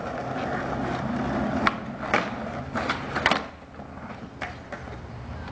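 Skateboard wheels rolling on an asphalt street, with several sharp clacks of the board against the road between about two and three and a half seconds in, as the skater pops and lands flip tricks; the rolling then dies down.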